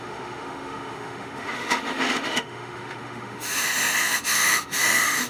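Wood lathe running with an old oak bowl blank spinning while a turning tool cuts into it. The motor hums steadily; a short cut comes about two seconds in, then a louder run of cutting from about halfway, broken by brief pauses.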